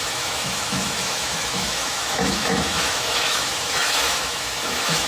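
Ground lamb sizzling faintly as it browns in a stainless steel pan. A spoon stirs and breaks up the meat, with a run of short scrapes and knocks against the pan from about halfway through.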